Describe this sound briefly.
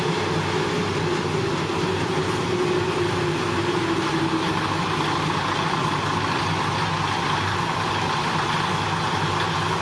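Diesel railcar engine idling steadily: a constant low hum that holds level with no change in speed.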